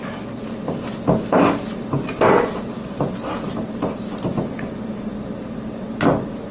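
Spatula stirring thick brownie batter in a ceramic mixing bowl: soft scraping with a few sharp knocks of spatula against bowl, the loudest about one and a half, two and a half and six seconds in.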